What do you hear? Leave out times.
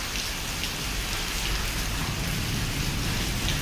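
Steady rain falling, with many small drop ticks.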